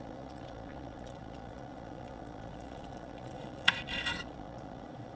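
A knife slicing through a raw fish fillet on a glass cutting board, over a steady low room hum. About four seconds in, the blade clicks sharply against the glass and gives a short scrape.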